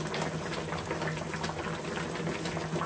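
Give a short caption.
Pork lung and potato soup boiling in a frying pan, a steady bubbling with fine crackles, over a steady low hum.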